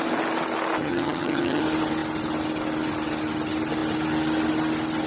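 Rotax 582 two-stroke engine of a pusher ultralight running steadily at low power while the aircraft taxis, heard close up from the airframe. Its low rumble fills out a little just over half a second in.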